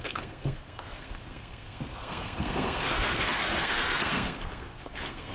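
Jacket fabric rubbing against the camera, a swelling rustling hiss for about two seconds in the middle, with a few light knocks before it.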